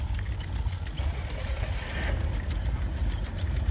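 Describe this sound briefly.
Playa Crawler walking chair moving along, its Jansen-linkage legs giving a continuous fine clatter of small clicks over a steady low rumble.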